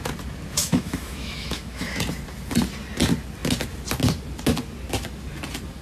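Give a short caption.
Bare feet and hands knocking and padding on a carpeted floor during a gymnastics walkover and the steps that follow.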